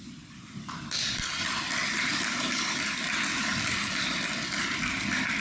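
An audience of seated students clapping, starting suddenly about a second in and keeping up steadily.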